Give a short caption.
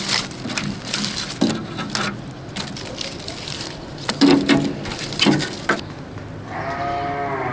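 Dry split wood and kindling knocking and clattering as pieces are dropped and laid into a rusty metal drum stove, in scattered sharp knocks.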